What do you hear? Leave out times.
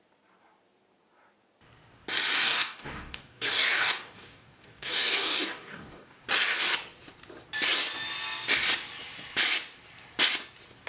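Freshly sharpened 1075 high-carbon steel knife slicing through sheets of printer paper as a sharpness test.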